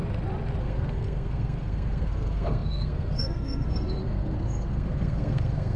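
Steady low engine rumble, with muffled voices over it and a few short high chirps around the middle.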